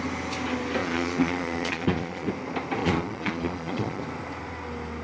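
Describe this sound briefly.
Heavy diesel engine of a Tata Hitachi EX200LC excavator running steadily at work.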